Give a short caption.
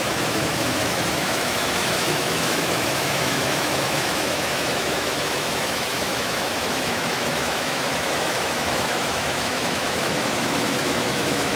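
Several early-1950s Lionel O-gauge trains running at once on three-rail tubular track: a steady, even din of metal wheels on the rails and electric motors.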